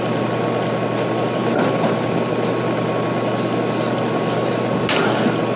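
Steady background hum with a faint constant tone, broken twice by short bumps of a boy tumbling and wrestling a stuffed animal on a mattress, the second bump near the end louder.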